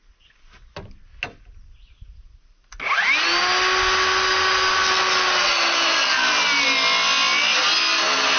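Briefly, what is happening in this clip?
A few knocks and clicks.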